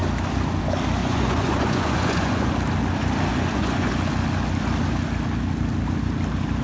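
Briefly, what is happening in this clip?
Sea waves washing and splashing against a rocky shore, with wind on the microphone and a steady low hum underneath.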